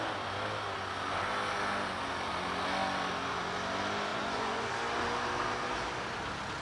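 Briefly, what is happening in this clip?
City street traffic: cars and motor scooters driving past, with a continuous road noise.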